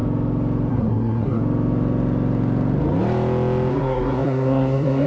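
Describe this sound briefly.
GM V8 engine with its cylinder deactivation (DoD) deleted, running through an exhaust with the cutouts open while driving. It drones steadily.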